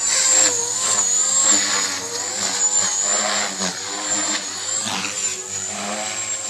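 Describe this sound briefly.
Blade 450X electric RC helicopter flying 3D aerobatics: its brushless motor and main rotor buzz, their pitch rising and falling again and again as the throttle and blade pitch change, over a thin high whine.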